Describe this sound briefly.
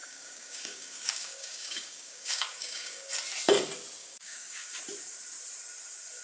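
Old rusty hand-pump oil can being handled: small metal clinks and scrapes as the can, its spout and its screw-on pump head are turned and worked.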